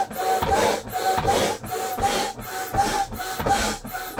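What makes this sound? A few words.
air pump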